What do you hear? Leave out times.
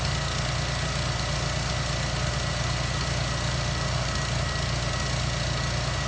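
Diesel engine of a container-delivery truck with a hydraulic lifting frame, running steadily.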